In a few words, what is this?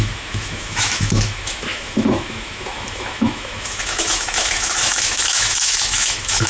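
card pack wrapper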